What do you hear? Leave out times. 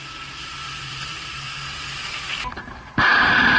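Boat running with its outboard motor, a faint steady engine hum under a steady hiss of wind and water.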